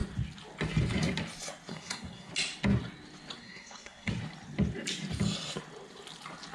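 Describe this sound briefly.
Close-miked eating sounds: irregular wet lip smacks, chewing and finger-licking as fingertips wipe the last food off a ceramic plate.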